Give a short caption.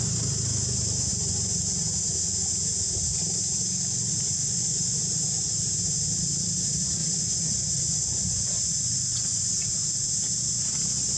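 Steady, high-pitched drone of an insect chorus over a low rumble.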